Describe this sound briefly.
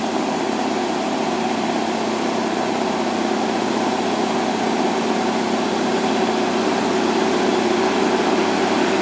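Scania R580 truck's V8 diesel engine pulling a lowboy trailer loaded with an excavator at crawling speed, running steadily and growing gradually louder as the truck approaches.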